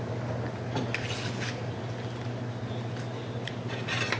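Steady low hum of room tone, with a few soft, brief rustles and clicks.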